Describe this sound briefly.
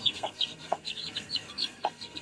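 A brood of newly hatched Shamo Asil chicks peeping without a break.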